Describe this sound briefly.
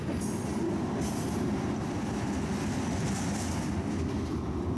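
Freight locomotive's multi-chime air horn.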